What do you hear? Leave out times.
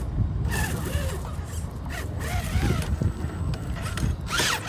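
Traxxas TRX-4 RC crawler's electric motor and geared drivetrain whirring in short, irregular bursts as it creeps over rocks, with its tyres scraping on stone.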